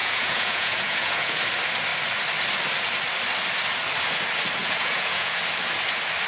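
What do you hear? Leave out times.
Several H0-scale model trains running on the layout's track.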